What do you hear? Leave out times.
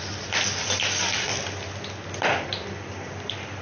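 Whole green chillies frying in hot oil, a steady sizzle with crackling and a few sharp pops.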